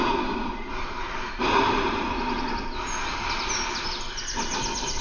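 Slow, heavy breathing close to the microphone: a few long, drawn-out breaths, with birds chirping high in the background from about halfway through.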